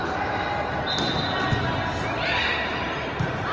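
Indoor volleyball play echoing in a large sports hall: a few ball thuds and short sneaker squeaks on the court floor over a steady background of voices from players and spectators.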